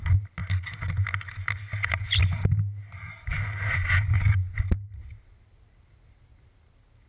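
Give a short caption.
Wind buffeting and handling noise on a helmet camera's microphone.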